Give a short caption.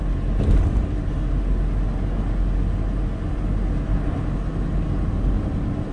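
Car engine and tyre road noise heard from inside the moving car: a steady low rumble.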